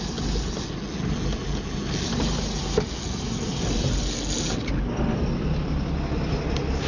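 Boat engine running steadily under the hiss of wind and water rushing past the hull, with one sharp knock about two and a half seconds in.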